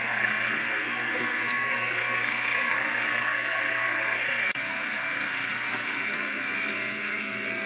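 Heavy-duty 1.5-horsepower electric meat grinder running steadily while cooked meat scraps are pushed down into its feed tube. The level drops slightly and abruptly about four and a half seconds in.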